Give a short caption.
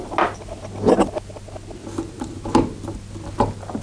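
Scattered light clicks and knocks, about ten in all, from a fridge freezer's water inlet valve and its wiring connector being handled and fitted back onto the rear of the appliance, over a faint steady low hum.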